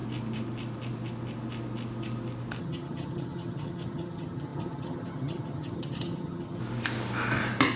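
Hair-cutting scissors snipping repeatedly into the ends of a kinky straight wig, at about three snips a second, stopping about five and a half seconds in. Near the end come a few louder rustling and brushing sounds.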